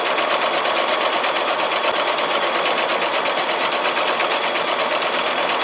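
Domestic sewing machine running steadily at speed, its needle stitching with a rapid, even rhythm through the layered backing, batting and fabric strips of a quilt block.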